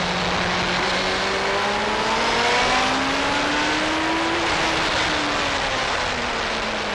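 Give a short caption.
Middleweight sport motorcycle engine running hard on a race track under a constant rushing noise.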